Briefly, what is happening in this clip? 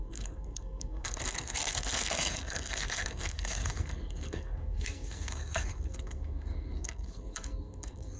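Plastic film being peeled from a replacement HTC U12 Life screen.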